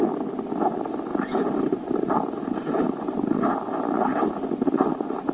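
Footsteps crunching in frozen snow at a walking pace, roughly one to two steps a second, over a steady rustle of clothing and movement.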